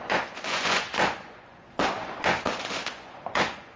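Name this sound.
fireworks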